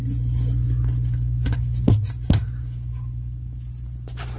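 Handling noise from a phone and hand working inside a wooden speaker cabinet: two sharp knocks close together about two seconds in, over a steady low hum.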